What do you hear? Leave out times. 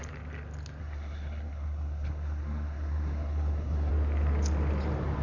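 Soft mouth sounds of chewing.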